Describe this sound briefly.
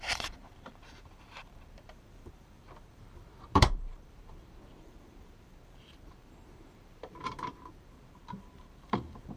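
Refrigerator and cabinet doors being handled, opened and shut. Scattered knocks and thuds.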